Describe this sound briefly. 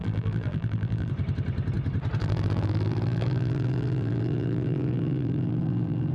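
Vehicle engines running at a steady idle, the note changing abruptly a few times.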